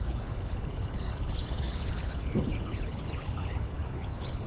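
Outdoor ambience: a low steady background rumble with scattered small bird chirps and short whistles.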